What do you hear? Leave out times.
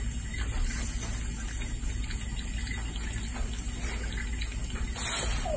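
Kitchen faucet running steadily, its stream splashing onto a cat's head and into the sink.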